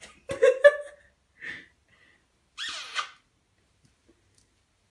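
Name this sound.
cockatoo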